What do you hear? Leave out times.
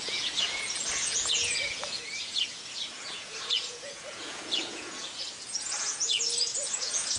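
A chorus of many small birds chirping continuously, a dense stream of short, high, quickly falling notes.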